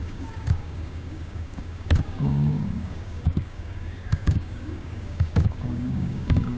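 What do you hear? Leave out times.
Computer mouse clicks and keyboard keystrokes, a dozen or so sharp clicks at irregular intervals, over a steady low hum.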